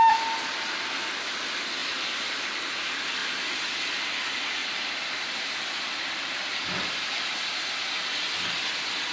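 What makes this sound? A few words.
steam locomotive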